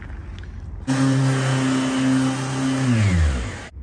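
Electric power sander starting abruptly about a second in, running at a steady high-speed hum, then switched off and spinning down with a falling pitch before stopping just before the end.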